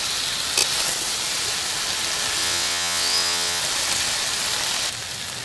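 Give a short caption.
Eggplant pieces frying in oil in a metal wok, a steady sizzle.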